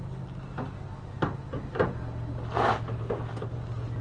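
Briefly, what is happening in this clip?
Plastic headlamp and turn-signal assembly clicking and knocking against the fender and its mounting brackets as it is worked into place by hand, with about a dozen scattered taps. A steady low hum runs underneath.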